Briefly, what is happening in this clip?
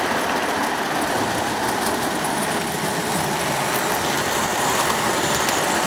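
O gauge model trains running round the layout: a steady rumble of metal wheels rolling on the rails and over rail joints, with motor noise.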